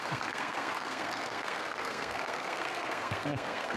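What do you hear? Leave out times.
Audience applauding, with a few voices heard briefly through it.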